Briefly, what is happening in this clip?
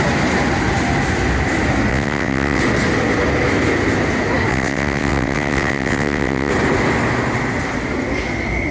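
Road traffic at a bus stop, with a diesel bus running as it pulls in and moves off.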